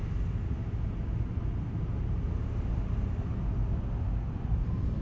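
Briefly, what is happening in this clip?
Steady low engine rumble.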